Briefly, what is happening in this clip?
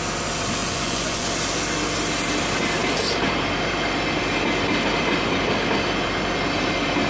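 A DB double-deck Intercity (IC2) train passing close, its wheels clattering in a rhythm over rail joints, with a high whine of wheels in the later part.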